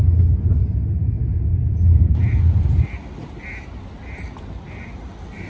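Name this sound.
airplane cabin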